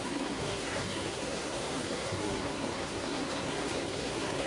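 Industrial double-needle sewing machine running, a steady whir with a low hum underneath.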